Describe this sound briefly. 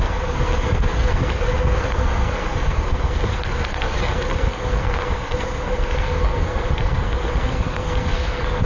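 Wind noise on the microphone of a moving bicycle, with gravel-bike tyres rolling over a gravel road. There is a faint steady hum and a few sharp ticks.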